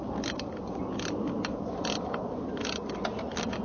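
Ratchet wrench clicking while tightening the hose clamp on an intake air filter: sharp, separate clicks at irregular spacing, roughly one every half second.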